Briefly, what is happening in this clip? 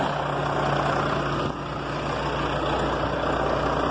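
Heavy truck's diesel engine idling: a steady, dense running noise with a low hum.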